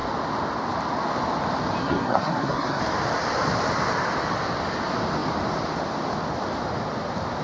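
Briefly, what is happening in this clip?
Steady rushing outdoor noise of wind and water, with a low rumble underneath and no distinct engine note.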